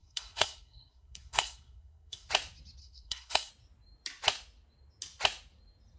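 AR-15-style airsoft electric gun (AEG) firing single shots on semi-auto, about one sharp report a second, roughly eight shots.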